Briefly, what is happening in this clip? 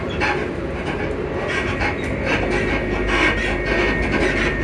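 Class 334 electric multiple unit running at speed, heard from inside the carriage: a steady rumble of wheels on rail with frequent clicks over the track, under a steady motor hum.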